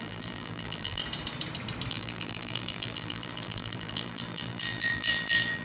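Metal fork tines scraped rapidly against a spoon, making a fast, even ratchet-like run of clicks. About four and a half seconds in, it changes to a few louder clinks of spoon on fork that ring briefly.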